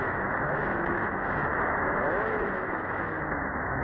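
Weak shortwave AM broadcast heard through an SDR receiver: a faint voice buried in steady static hiss. The audio stops sharply at about 2 kHz, the receiver's narrow filter.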